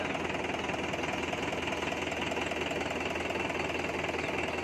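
Tractor engine running steadily with a fast, even knocking beat.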